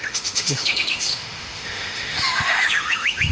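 Birds chirping: a quick run of short repeated high chirps, about ten a second, near the start and again near the end, with other sliding calls in between.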